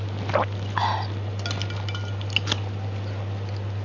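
Spoon and fork clinking lightly against a glass bowl of noodle soup a few times while eating, over a steady low hum.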